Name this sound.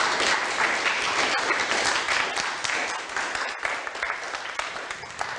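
applause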